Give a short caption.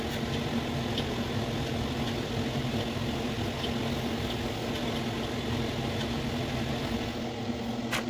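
Small wall-mounted extractor fan of a homemade airbrush spray booth running steadily, a hum with rushing air and a few faint clicks.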